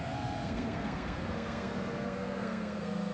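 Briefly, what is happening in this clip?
Brushless motors and propellers of a Nazgul Evoque 5 FPV quadcopter whining in flight, a steady low whine with higher overtones that waver up and down with throttle, over a rush of wind noise, recorded on the drone's own microphone.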